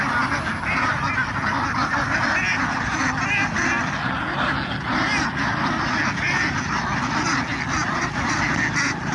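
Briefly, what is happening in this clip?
A large penned flock of domestic ducks, around a thousand birds, quacking together: many calls overlap into one continuous, steady chorus.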